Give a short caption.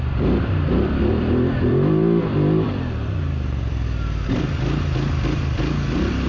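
Polaris Scrambler XP 1000 quad's twin-cylinder engine revving up and easing off again and again while it drives through mud, heard close up. Wind and mud spatter hiss over it.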